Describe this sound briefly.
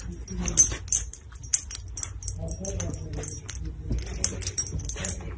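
Puppies moving about: a busy run of light scratchy clicks and rustles, with a few short, faint animal sounds.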